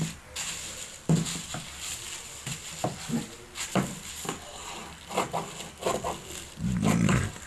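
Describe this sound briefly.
Thin polythene carrier bags crinkling and rustling as they are handled and laid flat.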